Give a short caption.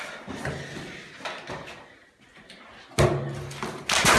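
Scuffling and voice sounds.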